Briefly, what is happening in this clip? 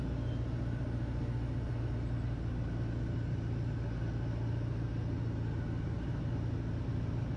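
Engine of a wooden Thai longtail boat running steadily while the boat is underway, a constant low drone.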